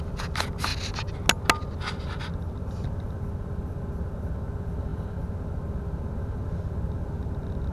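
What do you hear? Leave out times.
2007 BMW 525xi's inline-six engine idling at about 600 rpm during warm-up, heard from inside the cabin.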